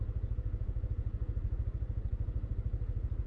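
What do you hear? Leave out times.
Motorcycle engine idling steadily, a low, even, pulsing run with no revving.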